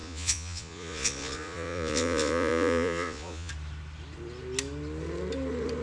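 A heifer in labour moos twice in long calls, about two seconds each, as her calf is drawn out with a calf puller. A few sharp clicks come from the puller's ratchet mechanism.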